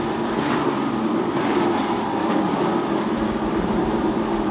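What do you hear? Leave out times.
Outboard engines of center-console fishing boats running at speed, a steady drone over the hiss of wake and spray.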